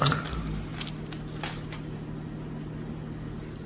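Wax paper crinkling as it is peeled off a foam takeaway box of food, loudest about a quarter second in, then a few faint clicks and eating noises, over a low steady hum.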